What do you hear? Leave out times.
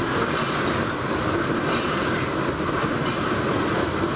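Loaded coal hopper cars of a freight train rolling past: a loud, steady rumble and rattle of steel wheels on rail.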